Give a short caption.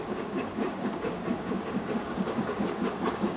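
Steam locomotive working.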